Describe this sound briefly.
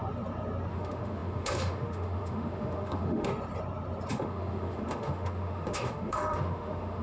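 A spoon stirring in a cooking pot, with scattered clinks and knocks against the pot.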